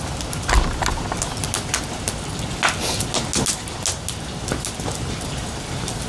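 Wood fire in a fire pit crackling, with irregular sharp pops and snaps; the loudest, with a low thump, comes about half a second in.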